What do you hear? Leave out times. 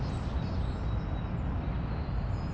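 Outdoor ambience: a steady low rumble with small birds chirping now and then in short high notes.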